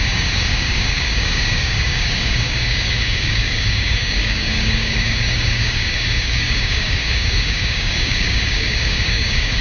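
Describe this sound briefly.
Steady, loud wind rush and road noise from a car driving at speed, picked up by a camera mounted at the hood.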